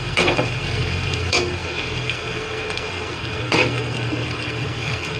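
Shredded cabbage and carrots frying in a wok with a steady sizzle. Three sharp knocks sound through it, about half a second, a second and a half, and nearly four seconds in.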